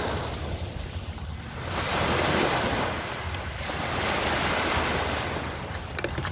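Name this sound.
sea waves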